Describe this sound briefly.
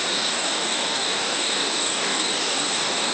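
Crickets trilling steadily in a late-summer insect chorus, with a fainter regular pulsing chirp over a soft background hiss.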